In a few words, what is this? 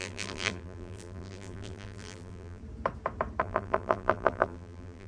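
tapping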